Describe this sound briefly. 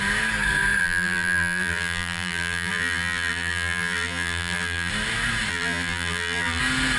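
Arctic Cat 700 two-stroke snowmobile engine running under load, its revs rising and falling with the throttle through deep snow.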